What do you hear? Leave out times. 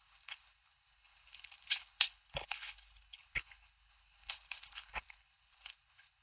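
Yellow slime full of star-shaped sequins being kneaded, squeezed and pulled by hand.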